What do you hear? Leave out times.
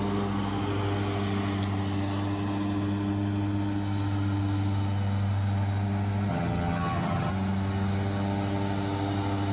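Commercial ride-on lawn mower's engine running steadily while mowing, holding one even pitch.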